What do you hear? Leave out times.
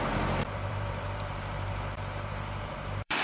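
Tractor engine running steadily while pulling an inter-row corn cultivator through a maize field, heard in several short clips joined by cuts.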